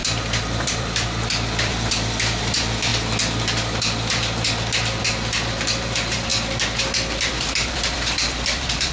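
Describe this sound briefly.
A 25 HP electric motor and its flat-belt line-shaft drive turning a stone flour mill.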